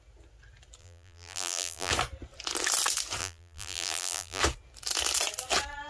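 Slime being squeezed and kneaded, crackling and popping as its air bubbles burst, in four bursts starting about one and a half seconds in.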